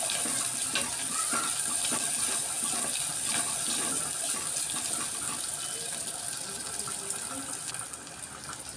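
Ginger-garlic paste, onions and green chillies frying in hot oil in a pot, a steady sizzle that eases off slowly in the later seconds, with a couple of sharp clicks of a metal spoon stirring against the pot.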